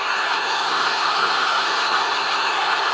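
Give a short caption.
Electric blower-powered toilet-paper cannons switched on and running.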